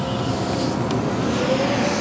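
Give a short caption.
A few small plastic clicks and knocks as an Anderson solar-input connector is pushed into the solar charging socket of a portable power station, over a steady faint hum.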